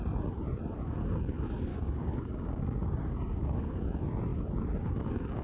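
A machine running steadily with a low rumble.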